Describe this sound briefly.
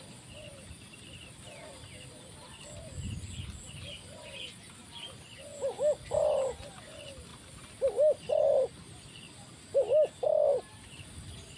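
Spotted dove cooing.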